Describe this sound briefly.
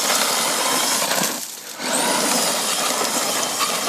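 FTX Carnage four-wheel-drive brushless electric RC truck driving hard on loose dirt.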